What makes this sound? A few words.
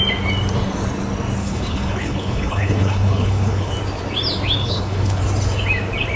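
songbird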